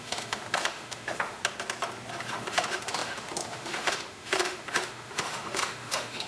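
Irregular light plastic clicks and taps as a pump's power cord is threaded through an aquarium's plastic hood and rear filter compartments, with a sharper click near the end.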